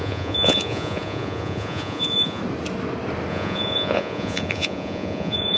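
Hotel elevator car rising with a steady cranky-sounding hum, and a short high beep four times, about every second and a half, as it passes each floor. A faint steady tone joins the hum about three and a half seconds in, with a few light clicks.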